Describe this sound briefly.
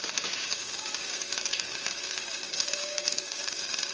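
Stick-welding arc from a Kerher Pro 200 inverter welder on steel rebar.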